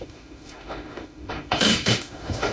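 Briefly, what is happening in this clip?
Close-miked mouth sounds of people eating noodles and seafood.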